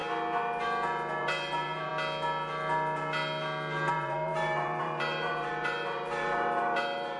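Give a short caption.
A six-bell concerto of church bells tuned in D, rung by hand in the Ligurian 'a ducale' style: a dense, continuous run of strikes from several bells overlapping and ringing on.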